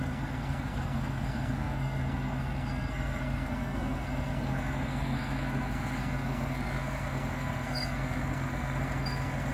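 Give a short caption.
An engine running steadily at an even speed, with a constant low hum.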